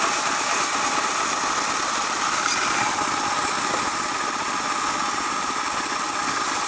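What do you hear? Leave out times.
Band saw running and cutting thick wood into curved chair-leg blanks.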